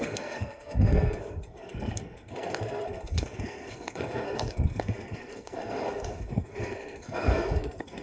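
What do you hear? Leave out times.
Mountain bike clattering and knocking over a rough track, with irregular thumps.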